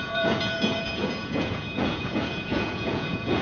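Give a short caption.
Narrow-gauge steam locomotive working.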